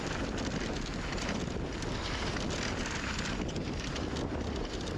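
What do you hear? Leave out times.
Steady wind rush on the microphone over the rumble of mountain-bike tyres rolling fast on a dirt trail, with light, frequent rattling from the bike.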